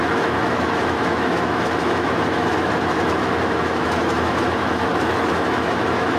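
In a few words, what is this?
metal lathe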